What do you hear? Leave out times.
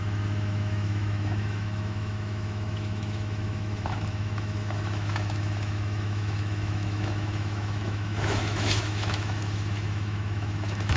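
Caterpillar 315C hydraulic excavator's diesel engine running steadily.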